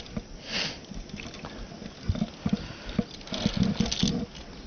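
Fishing rods and gear being handled in a small boat: scattered knocks and light clattering, with a brief swish about a second in.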